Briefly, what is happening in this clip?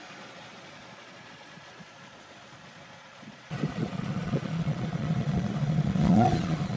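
Honda Hornet 250's small inline-four engine idling steadily.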